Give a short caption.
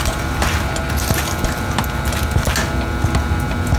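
Old steel bicycle chain clinking and ticking as it is fed by hand through the rear derailleur's pulleys, in light clicks at irregular intervals.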